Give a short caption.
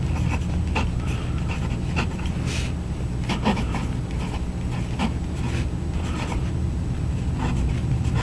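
Stainless-steel 1.1 mm stub fountain pen nib writing on paper: short irregular scratchy strokes with small ticks as the nib touches down and lifts, over a low steady hum.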